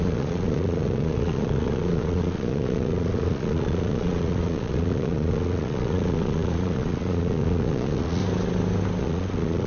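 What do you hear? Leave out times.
Domestic cat purring steadily, a low even rumble, with a few faint ticks now and then.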